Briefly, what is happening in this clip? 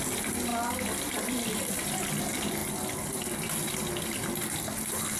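Tinapa (smoked fish) frying in hot oil in a pan: a steady sizzle with scattered sharp pops and crackles.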